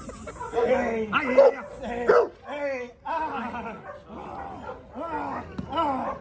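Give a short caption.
A dog barking in repeated short bursts during protection training, with human shouting mixed in and a couple of brief lulls.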